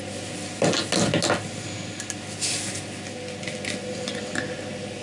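Handling noises from painting tools at a table: a quick cluster of sharp clicks and knocks between a half and one and a half seconds in, then a few faint taps and scrapes as a brush picks up paint from a plastic palette tub.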